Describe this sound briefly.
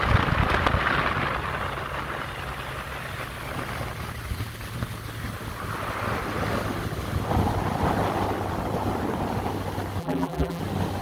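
Motorboat under way: a steady low engine drone under the rush of water past the hull, with wind buffeting the microphone.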